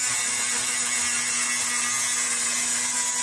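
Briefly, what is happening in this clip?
Dremel rotary tool with a cutoff wheel, its motor whining steadily.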